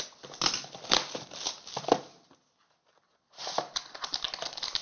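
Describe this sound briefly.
Plastic wrapping on a box of football trading cards being torn open and crinkled by hand.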